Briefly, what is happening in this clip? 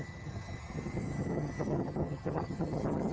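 Wind gusting over the microphone, the loudest sound.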